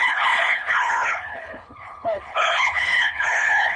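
Several roosters crowing, their calls overlapping, with a short lull about halfway through.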